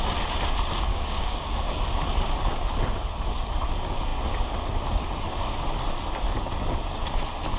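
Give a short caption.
A car driving on a wet road in the rain: a steady low rumble and tyre noise, with scattered sharp ticks of rain and drips hitting the car.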